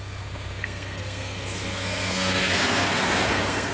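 A car driving past close by, its noise swelling to a peak about three seconds in and fading away, over a steady low hum.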